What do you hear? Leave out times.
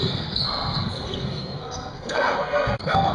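Basketball bouncing on a hardwood gym floor with sharp knocks of dribbles and footfalls during a full-court game, under players' voices and shouts in a large hall.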